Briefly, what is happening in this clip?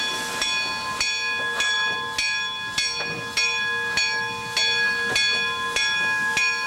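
Steam locomotive No. 29 hissing steam, a steady hiss with a few faint ringing tones.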